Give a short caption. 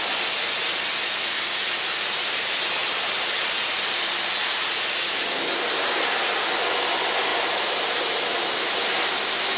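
Aerogommage gun blasting a wooden kitchen cabinet door with compressed air and fine abrasive: a steady, loud hiss, stripping the old finish off the wood.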